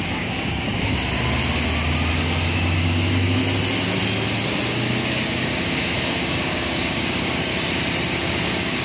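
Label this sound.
fire truck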